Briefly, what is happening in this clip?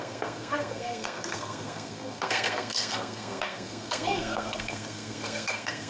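Marinated beef sizzling on a charcoal tabletop grill, with frequent sharp clicks and clinks of metal tongs on the grate and of dishes being set down.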